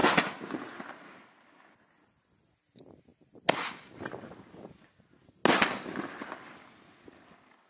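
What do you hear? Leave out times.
6-inch canister fireworks shells fired one at a time from a single mortar tube.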